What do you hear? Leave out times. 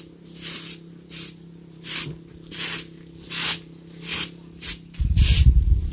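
Short straw hand broom sweeping packed dirt ground.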